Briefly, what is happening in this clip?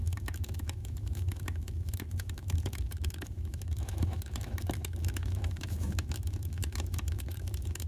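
Wood fire crackling and popping: a dense, irregular stream of snaps over a low steady rumble.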